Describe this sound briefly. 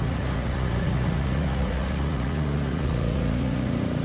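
Engine room machinery of a large bulk carrier under way: a loud, steady drone with several low hums layered under a constant roar.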